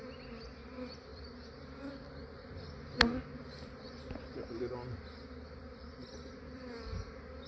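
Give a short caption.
A large swarm of honey bees buzzing steadily, with a few sharp knocks over it.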